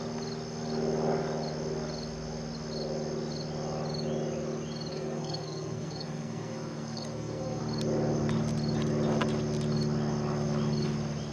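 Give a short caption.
Insects singing in a steady high trill.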